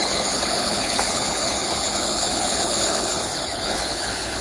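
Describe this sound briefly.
HG P802 RC scale truck's electric drive motor and all-metal gear-reduction transmission whining under load as it crawls over wet grass, the pitch wavering up and down with the throttle.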